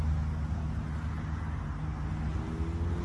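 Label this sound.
vehicle engine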